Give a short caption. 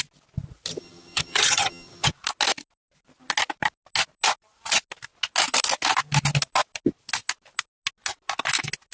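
A small screwdriver clicking and scraping against the screw and hard plastic of a DX Minityra toy's battery cover as it is unscrewed, with handling knocks of the plastic body. Irregular short clicks run throughout.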